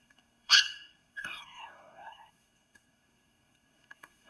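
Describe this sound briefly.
Pug puppy whimpering.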